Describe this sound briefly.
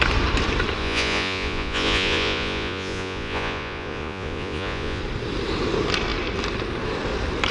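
Ice hockey play on the rink: skate blades scraping and carving the ice, with sticks and puck clacking sharply now and then, starting at a faceoff.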